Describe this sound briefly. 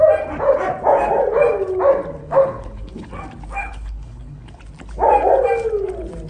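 Dog barking: after a quiet start, a quick run of about six barks.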